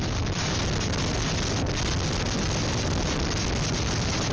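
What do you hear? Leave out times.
Heavy wind noise buffeting the microphone over a vehicle's engine running steadily at road speed.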